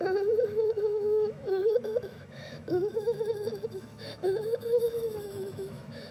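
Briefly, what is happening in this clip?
A person humming a slow wordless tune.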